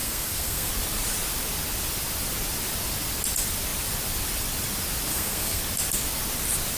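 Steady microphone hiss with a low rumble, and a few short computer mouse clicks about three seconds in and again around five and a half seconds in.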